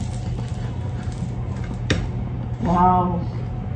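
A spatula lifting and turning a slice of batter-coated bread toast on a tawa, with one sharp tap on the pan about two seconds in, over a quiet background. A short hummed voice sound comes about three seconds in.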